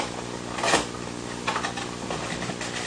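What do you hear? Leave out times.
Hands handling small toy packaging.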